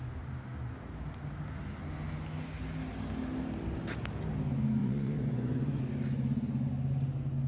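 A vehicle engine running steadily, louder and steadier from about four and a half seconds in, with one sharp click just before.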